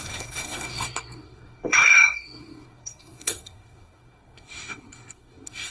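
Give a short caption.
Metal spoon clinking and scraping against a frying pan and glass spice bowls as seeds are tipped into oil and whole garlic is stirred and broken up.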